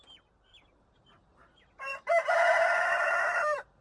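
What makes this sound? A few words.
rooster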